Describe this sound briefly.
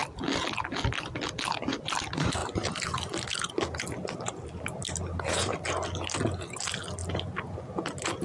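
Close-miked chewing of rice and chicken curry eaten by hand: a dense run of wet clicks, smacks and crunches.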